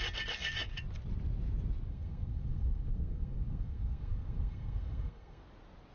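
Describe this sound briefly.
Hand saw cutting through wood in quick, even strokes.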